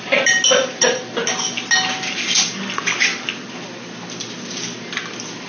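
Forks clinking and scraping against dinner plates during a meal: a string of light clinks over the first three seconds or so, then quieter.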